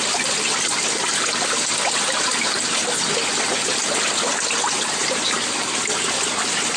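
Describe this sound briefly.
Steady trickling and splashing of water circulating through an aquaponics system of fish tanks and grow beds, with scattered small drips.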